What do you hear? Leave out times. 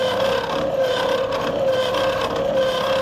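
Bridgeport milling machine running a 3/16-inch disc milling cutter through a metal workpiece during a cut.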